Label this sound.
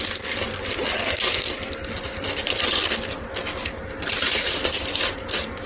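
handling noise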